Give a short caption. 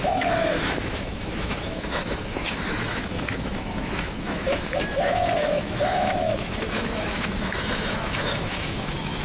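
Woodland ambience: a steady high insect drone.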